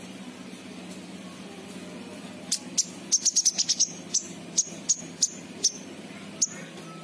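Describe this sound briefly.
King konin sunbird giving a run of short, sharp, high chips.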